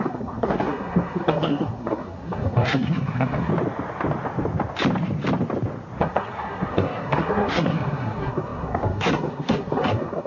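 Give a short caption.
Battlefield gunfire: a dense, continuous stream of rifle and machine-gun shots mixed with heavier artillery booms, with sharper individual cracks standing out at intervals.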